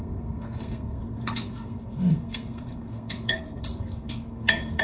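Close-up eating sounds of pounded apple salad: crisp chewing and lip smacks, a quick irregular series of sharp clicks, with a spoon scraping in a glass bowl. A brief low 'mm' a little past two seconds in, over a steady low hum.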